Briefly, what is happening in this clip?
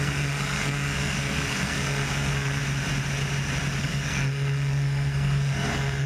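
Wolf Pitts Pro aerobatic biplane's M14P radial engine and propeller running hard through a display manoeuvre, heard from a camera mounted outside on the wing with wind rush.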